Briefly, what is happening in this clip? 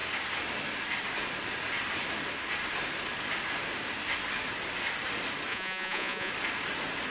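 Hexagonal wire netting machine running, a steady metallic clatter with regular sharp clacks as its pinions twist the wires into double-twist mesh.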